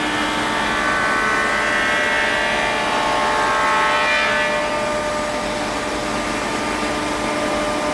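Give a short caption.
CNC machining center's router spindle cutting a groove through a plywood panel: a loud, steady mechanical whine over cutting noise.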